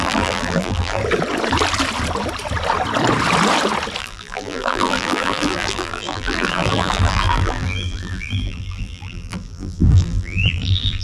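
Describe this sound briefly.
Kayak paddle strokes.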